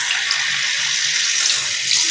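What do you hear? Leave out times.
Bathroom sink tap running steadily while cold water is used to wash a face.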